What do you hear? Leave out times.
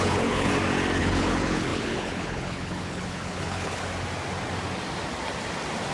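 A steady outdoor rush of noise.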